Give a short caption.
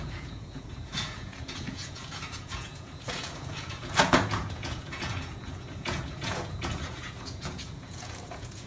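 Maltese puppies playing with a foil balloon: scattered soft taps, scuffs and rustles.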